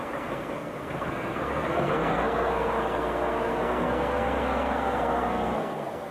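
Motor vehicle engine running at low speed. It grows louder about one and a half seconds in, holds steady, then fades near the end.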